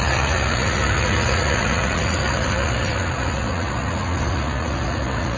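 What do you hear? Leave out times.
A 1974 Chevrolet pickup's straight-six engine idling steadily, an even low hum.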